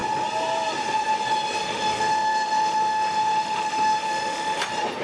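Steam locomotive whistle held in one long steady blast, cutting off about five seconds in and followed by a short toot, over the running noise of the train at speed, heard from inside a carriage. A sharp knock comes just before the long blast ends.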